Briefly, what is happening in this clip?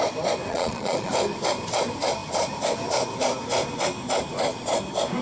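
Sound module of a 1:32 Gauge 1 brass model of a Prussian T 9.3 (class 91.3-18) tank locomotive playing steam exhaust chuffs through its onboard loudspeaker as the model runs in reverse.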